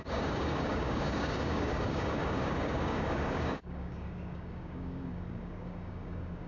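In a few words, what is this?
diesel locomotive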